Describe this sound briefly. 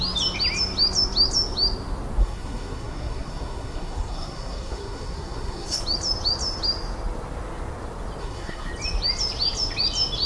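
Woodland birds singing.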